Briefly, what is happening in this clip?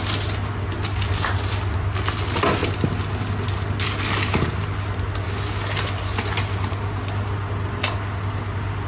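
Cardboard and plastic packaging being handled during an unboxing: a few sharp knocks of cardboard against the box.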